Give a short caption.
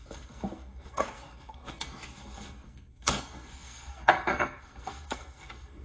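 Folded cardboard packaging being handled and pulled open by hand: scattered clicks, taps and short rustles and scrapes.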